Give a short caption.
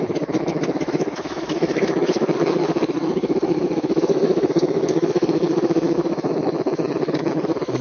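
Bear cubs humming while they suck, a steady fast-pulsing buzz with only brief breaks: the contented suckling hum of young bears.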